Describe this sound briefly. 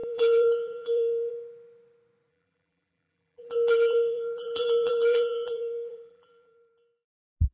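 A metal bell rung in two bouts of quick repeated strikes, each bout ringing on at one steady pitch and fading away.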